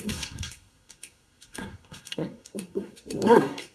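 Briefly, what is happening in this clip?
Small terrier barking and growling at a toy robot in about four short bursts.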